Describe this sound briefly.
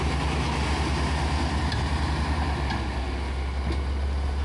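Diesel engines of heavy four-wheel-drive tractors running steadily under load as they move a fishing boat over the beach sand.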